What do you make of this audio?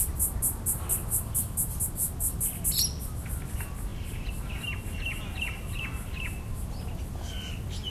Newport Lakes, summer morning
A summer morning field recording at Newport Lakes Reserve, a former bluestone quarry and rubbish tip in the Western Melbourne suburb of Newport. The area is now a vast suburban park with a native nursery and twin human-made lakes, popular with many species of birds and people.
This recording was made using a Sony PCM-M10 recorder's built-in omnidirectional stereo microphones.
It was taken on January 15 2011 at 8.30am, on unceded Boon Wurrung land, part of the Eastern Kulin nations. I acknowledge the sovereignty of the traditional owners and pay my respects to their elders and all First Nations people.
ambiance, ambience, atmos, australia, birds, boon-wurrung, field-recording, insects, melbourne, naarm, nature, newport, newport-lakes